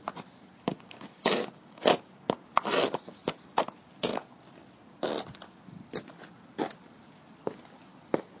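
Heels and lugged rubber soles of high block-heel platform ankle boots striking and scraping on a concrete path: irregular steps, with a longer drawn-out scrape about two and a half seconds in.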